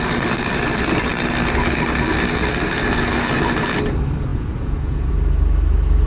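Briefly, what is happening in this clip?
Chicago Electric flux-core wire-feed welder arc crackling as beads are run on steel. There are two runs.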